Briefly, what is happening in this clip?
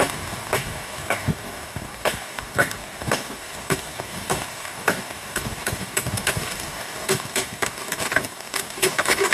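Dry wood being chopped by hand with a blade.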